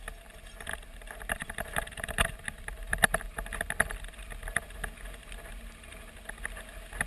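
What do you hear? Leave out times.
Toyota Tacoma pickup driving over a rough dirt track.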